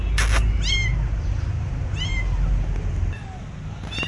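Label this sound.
kitten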